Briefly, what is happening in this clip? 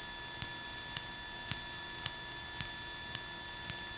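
A steady, high-pitched electrical whine made of several fixed tones, typical of noise on a light aircraft's intercom audio feed, running unchanged through the Cessna 152's takeoff and climb. The engine itself is barely heard.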